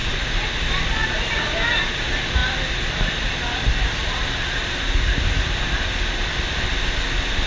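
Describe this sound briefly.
Steady outdoor background noise with a low rumble and faint scattered voices.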